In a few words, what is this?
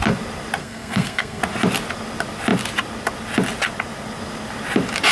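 knocking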